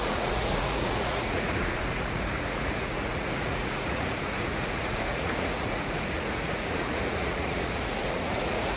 Hebin Rd., Luodong Township - Irrigation channel
Irrigation channel, Hot weather, The sound of water
Sony PCM D50+ Soundman OKM II